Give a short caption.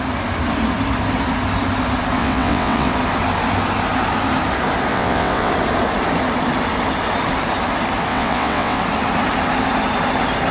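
Slovenske železnice diesel multiple unit pulling into the station.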